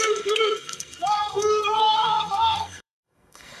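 A man shouting a protest slogan, "Çaykur belongs to the people, it cannot be sold", in a raised voice over a crowd. The sound cuts off abruptly about three seconds in.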